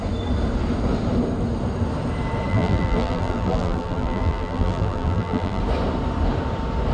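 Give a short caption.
New York City Subway train rolling slowly around the tight curve of the old South Ferry Loop, heard from inside the front car: a steady rumble under a constant high whine.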